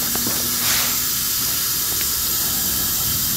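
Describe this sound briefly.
Steady faint hiss of shop room tone.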